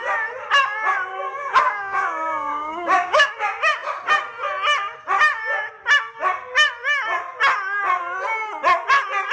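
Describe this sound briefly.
Two husky-type dogs howling together, their wavering howls overlapping.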